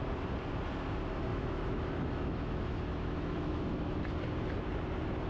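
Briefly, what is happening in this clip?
BMW C400GT scooter's single-cylinder engine running at a steady cruise, a steady hum, mixed with wind noise on the microphone and tyre noise on a wet road.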